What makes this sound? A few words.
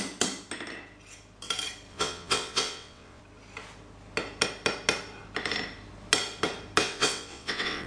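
hammer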